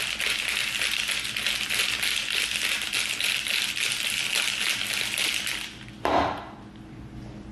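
Ice rattling rapidly inside a stainless-steel cocktail shaker being shaken hard. The shaking stops about five and a half seconds in, followed by one loud knock as the shaker is set down on the counter.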